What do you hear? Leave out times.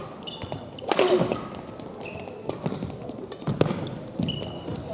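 Badminton doubles rally on an indoor court: sharp racket-on-shuttlecock hits at irregular intervals and sneakers squeaking on the gym floor.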